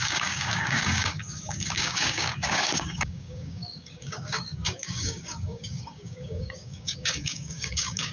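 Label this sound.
plastic sheet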